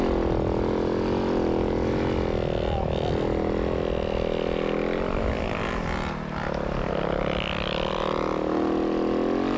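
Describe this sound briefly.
Snow bike engine running under load while riding.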